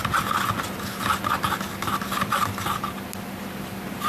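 Wooden stir stick scraping around a plastic cup while mixing two-part Sintafoam resin: faint, quick repeated strokes that pause about three seconds in and pick up again near the end. One sharp click sounds in the pause.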